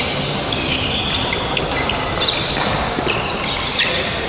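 Badminton rally: sharp racket strikes on the shuttlecock every second or so, with shoes squeaking on the wooden court floor.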